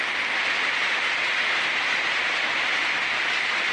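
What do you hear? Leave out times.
Steady rain falling on wet ground and puddles and on the corrugated metal roof overhead, an even hiss that holds without a break.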